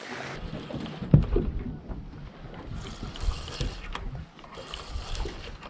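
Wind buffeting the microphone in a small boat, with water lapping at the hull in several soft washes about a second apart.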